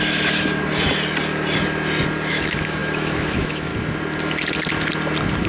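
Scattered clicks, rustles and crackles of a just-hooked silver hake being landed and taken in hand, with a sharper flurry about four and a half seconds in. A steady low hum runs underneath.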